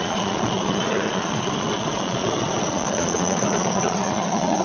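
Gauge 1 live-steam model train running past on the track: a steady hiss over the rumble of wheels on rail, with a steady low hum.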